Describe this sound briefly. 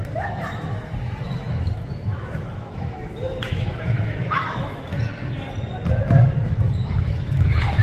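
Basketball being dribbled on a hardwood gym floor, repeated thuds echoing in the hall, with players and spectators calling out over it.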